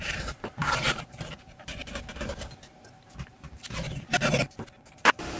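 Hands shifting and rubbing a wood-and-epoxy blank held in a metal machine vise: irregular faint scrapes and rustles, with a sharp knock about five seconds in.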